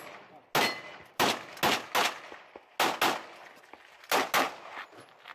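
About ten rapid shots from an STI DVC Open 9mm competition pistol, several as quick pairs about a fifth of a second apart. After some of the shots steel targets ring faintly when hit.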